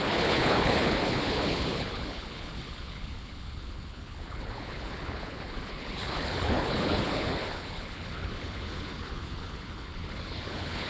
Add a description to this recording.
Waterfront Park, At the beach, Sound of the waves, Aircraft flying through